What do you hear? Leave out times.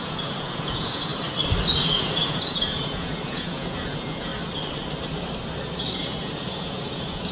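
European starling singing.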